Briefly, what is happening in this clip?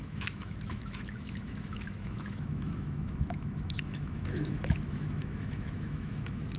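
Water dripping and trickling in a basin around a small floating solar fountain pump, over a low steady hum. Scattered small clicks come from plastic nozzle caps being handled and one being fitted onto the pump.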